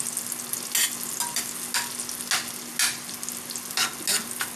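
Chopped garlic sizzling in melted butter and oil in a metal wok, being sautéed, while a spatula stirs it, scraping and knocking against the wok about ten times.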